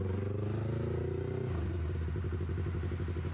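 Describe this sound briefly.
Yamaha MT-03's 321 cc parallel-twin engine running through an SC-Project full exhaust while being ridden.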